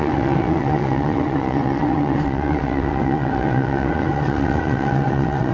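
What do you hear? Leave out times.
Electric commuter train running slowly through a station, with a steady rumble and the even whine of its motors.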